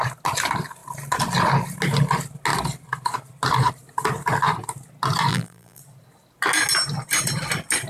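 A spoon scraping and tapping a plastic box as soaked, peeled val beans are tipped into a steel pressure cooker: a run of quick, irregular clicks and scrapes, with a brief pause about six seconds in before a few more.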